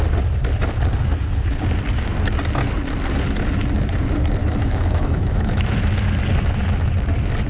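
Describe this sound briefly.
Mountain bike rolling along a dirt trail: steady tyre rumble and frequent small rattles and knocks from the bike, with wind buffeting the microphone.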